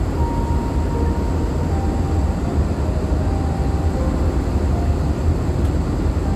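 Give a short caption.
Airbus A321-211 passenger cabin in flight: the steady low rumble of its CFM56 engines and the rush of airflow past the fuselage.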